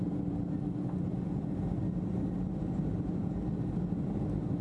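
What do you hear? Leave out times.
Jet airliner cabin noise on final approach, heard from a window seat beside the turbine engines: a steady engine drone and rush of air.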